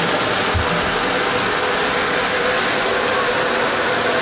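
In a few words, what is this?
running water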